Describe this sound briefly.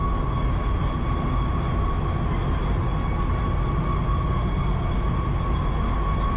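John Deere combine running with its corn head engaged, heard from inside the cab: a steady heavy drone of engine and machinery with a steady high whine over it.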